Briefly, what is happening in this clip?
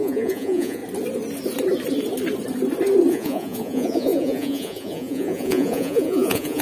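Many Mookee pigeons cooing together in a continuous, overlapping low cooing.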